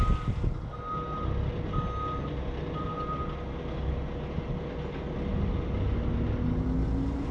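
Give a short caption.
Heavy vehicle engine running, revving up and down a couple of times.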